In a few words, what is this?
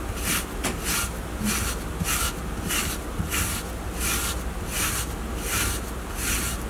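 cat brushing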